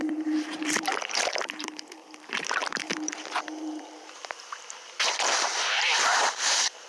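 Water sounds picked up by a phone's microphone while it is submerged in a swimming pool: muffled knocks and sloshing over a low steady hum. About five seconds in there is a loud rush of splashing water as the phone is pulled up out of the pool, ending abruptly.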